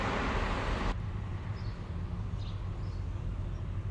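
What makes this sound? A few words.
road traffic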